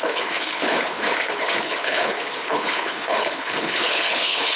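A pan of spiced tomato and onion mixture with milk and coconut milk being stirred over the heat, sizzling steadily, with short scraping strokes of the stirring utensil. The sizzle gets louder about four seconds in.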